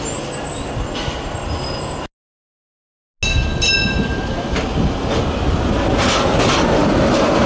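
Vintage 1960s Gothenburg tram (M28/M29 type) rolling past with a steady rail rumble. The sound cuts out for about a second. Then another pulls away and passes close, with a short ringing tone, two wheel clacks over the rails and a rising motor whine as it speeds up.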